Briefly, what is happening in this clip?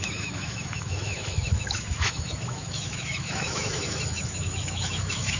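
Outdoor ambience.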